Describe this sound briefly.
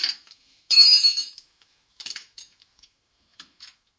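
Hand ratchet clicking as a socket on an extension backs out a front differential mounting bolt.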